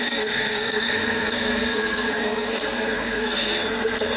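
Portable cow milking machine running: the vacuum pump hums steadily while the pulsator clicks regularly, about three clicks every two seconds, as the teat cups are fitted to the udder.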